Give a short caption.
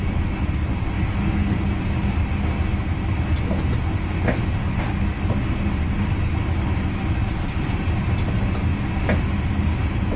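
Intercity passenger train running along the track, heard from inside the driver's cab: a steady low rumble with scattered sharp clicks.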